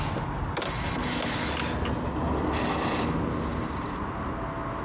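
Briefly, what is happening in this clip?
Low outdoor background rumble with phone-handling noise while the scooter's engine is not running.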